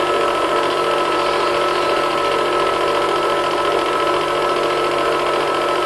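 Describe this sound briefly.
Home-movie film projector running: a steady mechanical whirr with several constant tones over it, unchanging throughout.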